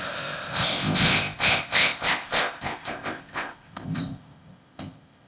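A plastic zip tie being pulled through its ratchet lock: a short steady buzz as the strap runs through, then about a dozen quick rasping tugs that come faster and fainter as it is drawn tight.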